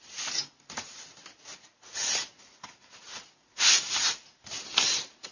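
Paper rustling as sheets are shifted and a hand brushes across them: a handful of short, soft rustles, the loudest a little past the middle.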